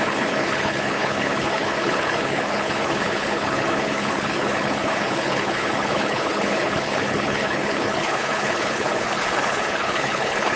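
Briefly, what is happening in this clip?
Helicopter turbine and rotor noise heard from aboard the aircraft: a steady drone with a thin whine over a pulsing low beat.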